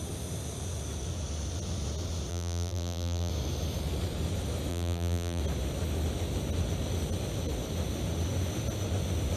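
Backpacking stove burner running with a steady rushing noise and a low hum; the noise stops abruptly at the very end.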